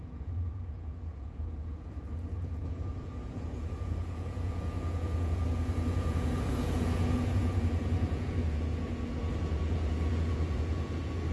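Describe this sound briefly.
Freight train passing at speed.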